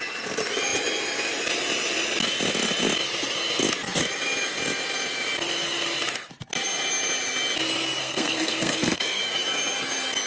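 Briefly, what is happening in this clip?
Electric hand mixer running, its beaters whipping egg whites.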